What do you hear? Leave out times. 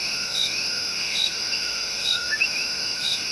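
Rainforest night-chorus ambience: many coquí frogs calling over a steady high-pitched insect buzz.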